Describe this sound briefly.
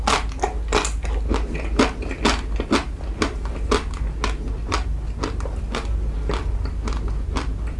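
Close-miked biting and chewing through the hard chocolate coating of ice cream bars.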